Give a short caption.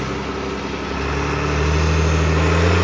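Six-wheel-drive trial truck's heavy engine working hard.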